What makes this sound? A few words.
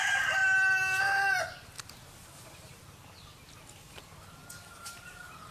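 rooster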